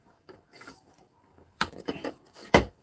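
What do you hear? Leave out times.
Small plastic clicks and taps as a wire connector is handled and pushed into its socket on a circuit board in a metal case.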